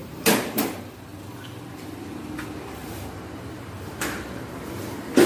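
A car's road wheel being taken off its hub after the lug bolts were loosened, giving a few knocks and clunks: two close together about half a second in, and a louder one near the end.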